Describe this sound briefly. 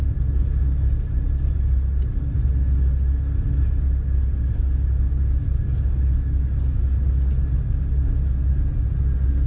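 High-speed train cruising, heard from inside the passenger car: a steady low rumble with a thin steady whine above it.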